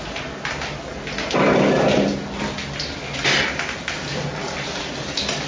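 Two knocks against a light, hard surface: a heavier one about a second in that rattles briefly as it dies away, and a sharper one about three seconds in, with faint scattered clicks between and after.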